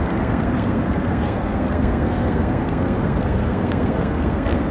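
Red-tailed hawk tearing at a raw chicken breast with its hooked beak: faint, scattered wet clicks and tears of flesh over a steady low background rumble.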